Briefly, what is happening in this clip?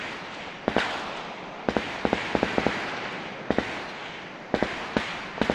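Sustained small-arms gunfire: many sharp shots in rapid, irregular bursts, with an echoing wash between them across the hills.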